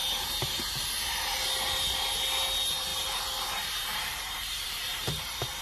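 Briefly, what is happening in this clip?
Bullsone Power Max Ultra 12 V cigarette-lighter handheld car vacuum running steadily with a thin high whine, its nozzle rubbing and scraping over floor carpet, with a few short knocks against the trim.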